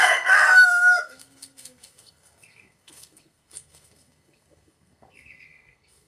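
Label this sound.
rooster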